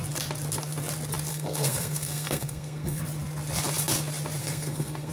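Scissors snipping and scraping through packing tape on a cardboard box: scattered sharp clicks and snips, the loudest about three and a half seconds in, over a steady low hum.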